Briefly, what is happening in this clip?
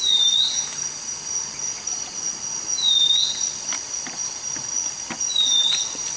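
Steady high-pitched insect drone.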